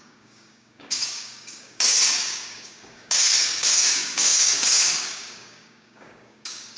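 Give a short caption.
Sword blades clashing, a hand-and-a-half sword against a Highland basket-hilted broadsword: about eight sharp strikes, each ringing on briefly after the hit.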